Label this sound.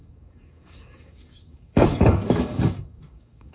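hammer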